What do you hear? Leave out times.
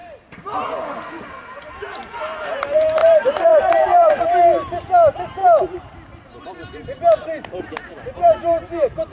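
Loud voices shouting on a football pitch: rapid short calls, one after another, in two runs, with a few sharp knocks among them.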